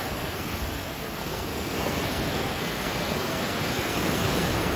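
Steady rush of sea surf.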